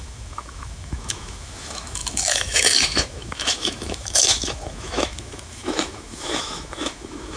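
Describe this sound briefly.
Close-miked chewing of a dressed salad: crisp raw vegetables crunching in irregular bites.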